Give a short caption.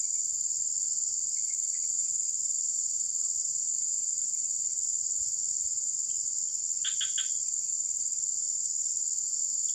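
Steady high-pitched drone of an insect chorus in swampy vegetation, unbroken throughout.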